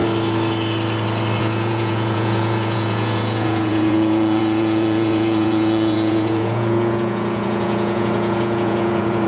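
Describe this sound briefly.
Frick sawmill running: its engine and belt-driven circular head saw spinning.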